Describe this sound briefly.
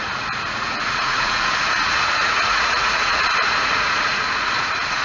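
Motor scooter running slowly through flooded traffic: steady engine and road noise throughout.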